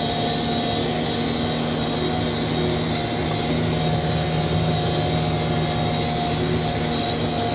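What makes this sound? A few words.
tractor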